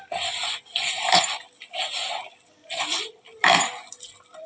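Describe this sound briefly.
Hand mixing a wet dough of gram flour (besan) and fenugreek leaves in a plastic bowl.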